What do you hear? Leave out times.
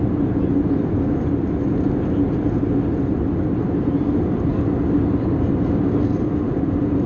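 Steady cabin noise of an Airbus A320-232 in flight, heard from a window seat over the wing: rushing airflow over the fuselage and the drone of its IAE V2500 engines. A steady low hum and a faint high whine run through it.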